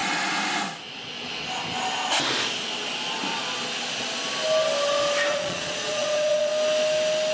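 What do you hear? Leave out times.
GWR Manor-class steam locomotive 7820 Dinmore Manor standing and letting off steam.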